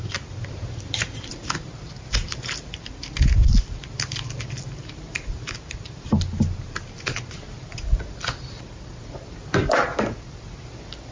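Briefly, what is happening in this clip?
Soft modelling clay being peeled and pulled out of a plastic compartment case.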